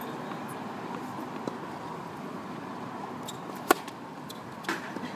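Tennis serve: one sharp pop of the racket strings striking the ball, followed about a second later by a duller impact of the ball and a couple of small ticks. A fainter tap comes a couple of seconds before the hit.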